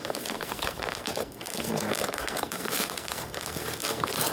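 Plastic snack bag being torn open and handled: a dense run of crinkling and crackling that stops near the end.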